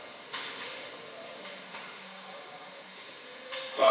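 Chalk writing on a blackboard: a few short taps and scratches of the chalk against the board over a faint steady hum.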